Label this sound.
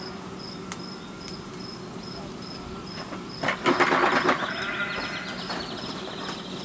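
insects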